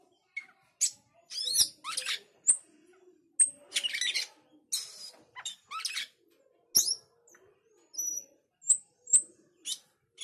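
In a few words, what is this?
starling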